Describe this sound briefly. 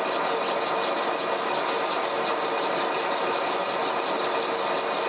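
Horizontal boring mill spindle turning a boring bar through a steam-engine cylinder, the cutter taking about a twenty-thousandths cut: a steady machining hum with a high, steady whine.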